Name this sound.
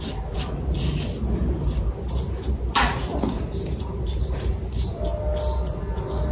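safety razor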